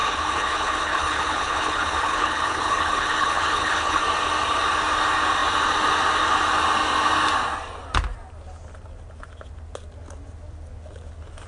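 Electric heat gun blowing hot air onto a shoe heel to soften the glue of its leather covering: a steady rush of air over a light fan hum. About seven seconds in it is switched off and winds down quickly. A sharp click follows, then faint handling taps.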